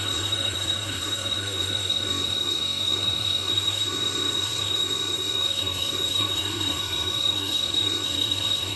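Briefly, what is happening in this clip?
Leadwell V40 CNC vertical machining centre running under power: a steady low hum with a constant high-pitched whine.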